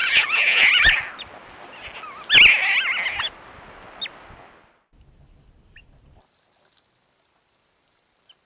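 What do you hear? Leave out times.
River otters calling.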